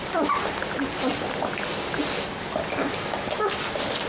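Newborn German Shepherd puppies, nine days old, squeaking and whimpering while nursing: a few short, high cries, the loudest about half a second in and near the end, with small clicks between.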